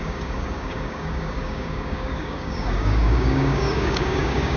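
Diesel multiple unit's underfloor diesel engines idling at the platform, then opening up about two and a half seconds in as the train starts to pull away. Faint bird chirps sound over the top.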